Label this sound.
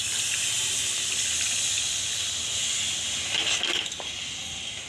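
sizzling pan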